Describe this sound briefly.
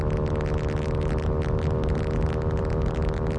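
Single-cylinder four-stroke engine of a Yamaha R125 with a Malossi 180 cc kit, ridden under load: its pitch climbs slowly as it pulls through each gear.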